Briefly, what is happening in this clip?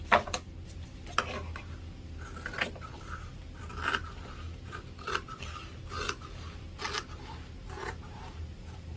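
Fabric shears snipping through waterproof canvas in short, irregular cuts.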